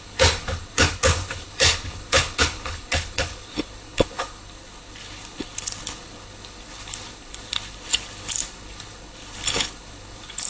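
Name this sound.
eggshell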